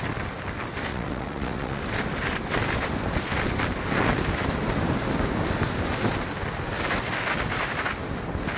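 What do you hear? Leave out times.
Wind rushing over the microphone of a camera on a moving bicycle: a steady rough rush with a few short louder gusts.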